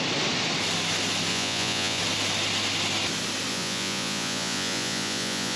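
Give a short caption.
Shelled corn pouring from a dump truck's gate into an auger hopper and falling in a stream into a grain bin: a steady rushing hiss over a low machinery hum.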